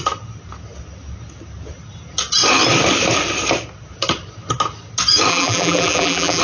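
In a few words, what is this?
sewing machine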